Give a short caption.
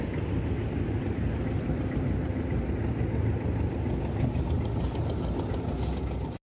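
An engine running steadily.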